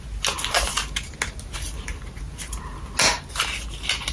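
Small handling sounds of a lip product tube being opened and used: faint rustles and light clicks, with one sharp click a little past three seconds in.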